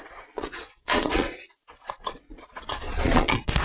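A person chewing a mouthful of freshly baked blueberry scone close to a clip-on microphone: irregular soft chewing noises, with a longer, louder stretch in the second half.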